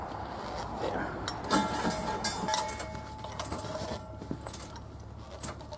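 Metal clinks and knocks as a welding shielding-gas cylinder is handled at its valve and tipped, with a short ringing tone about one and a half seconds in.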